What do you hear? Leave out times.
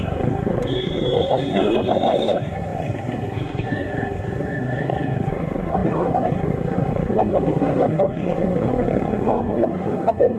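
Busy street traffic heard from a moving bicycle: motorcycle and auto-rickshaw engines running with a steady low hum, and people's voices throughout.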